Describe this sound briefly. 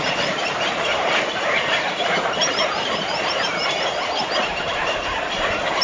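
Dense chorus of many waterbirds calling at once in a mangrove colony, with overlapping harsh calls throughout.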